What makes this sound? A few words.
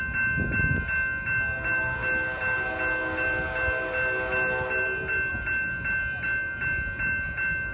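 train horn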